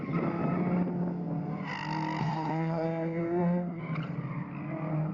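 Race car engine revving hard, its note climbing steadily for a couple of seconds before easing off about four seconds in.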